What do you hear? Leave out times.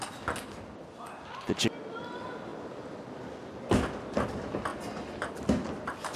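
Table tennis ball clicking sharply off the bats and table in quick exchanges.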